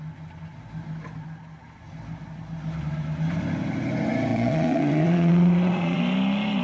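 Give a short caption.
1969 Chevrolet Camaro SS V8 idling steadily.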